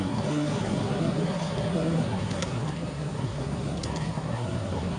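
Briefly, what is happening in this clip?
Iveco Crossway city bus's engine running while the bus stands at a stop.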